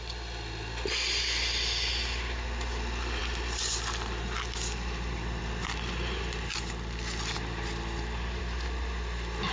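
A steady low rumble with a burst of hiss about a second in, and a few short clicks and rustles from people eating by hand off banana leaves.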